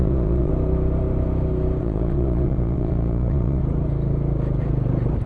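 Bajaj Dominar 400's single-cylinder engine running steadily at low speed, its pitch dropping about five seconds in as the bike slows.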